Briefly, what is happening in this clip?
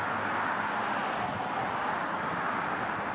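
CTA Budd 2600-series rapid-transit train pulling into the platform and slowing to a stop.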